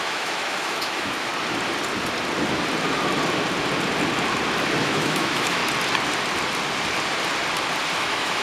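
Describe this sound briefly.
Cloudburst: torrential rain pouring down onto tarmac and flooded ground, a steady dense hiss.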